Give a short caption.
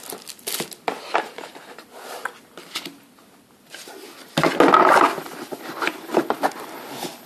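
Cardboard game box and cards being handled: short rustles, scrapes and taps of card and cardboard.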